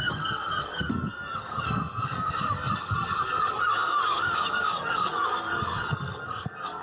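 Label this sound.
seabirds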